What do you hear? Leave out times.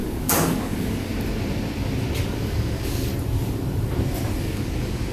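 ET2M electric train slowing into a station: a steady low running rumble with scattered clicks fades as it comes to a stop.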